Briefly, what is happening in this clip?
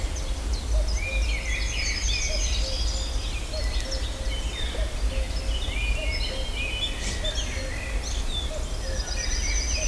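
Several songbirds singing and calling over one another.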